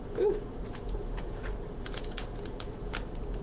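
A deck of tarot cards being shuffled by hand, giving a run of light, irregular clicks as the cards slap and slide together.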